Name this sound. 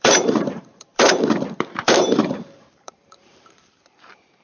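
shotgun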